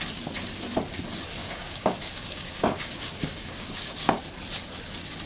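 A hand in a plastic glove squeezing and mixing sticky chicken-and-tapioca dough in a plastic bowl. Each stroke gives a short soft sound, roughly one a second, the strongest a little past four seconds in.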